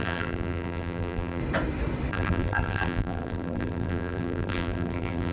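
Kitchen clatter: a few sharp knocks and clinks, the loudest about three seconds in, over a steady low hum.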